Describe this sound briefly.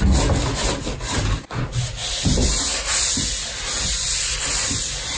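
Small paint roller rolled back and forth over a solid wood board, spreading a coat of finish: a faint rubbing in repeated strokes.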